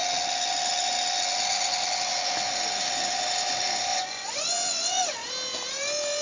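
Electric drive motor of a remote-controlled helicopter ground-handling dolly, whining steadily as the dolly drives in under the skids. About three and a half seconds in, the pitch wavers and dips as the speed changes, then settles into a steady, slightly lower whine.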